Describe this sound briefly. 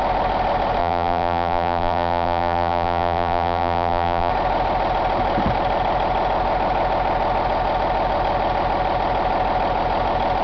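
Cummins N14 CELECT Plus inline-six turbo diesel running steadily at idle, its sound even and unchanging.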